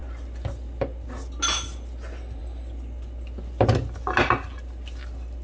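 Kitchen knife and ceramic plate sounds while plating sliced raw fish: a few light taps of the knife on a plastic cutting board and a short scrape near one and a half seconds in. About three and a half to four and a half seconds in comes a cluster of sharper clinks and knocks, the loudest part, as the ceramic plate is handled and shifted.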